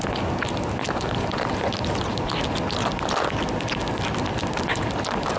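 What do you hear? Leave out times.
Cats crunching and chewing dry kibble close to the microphone: irregular crisp crunches throughout, a few sharper and louder than the rest.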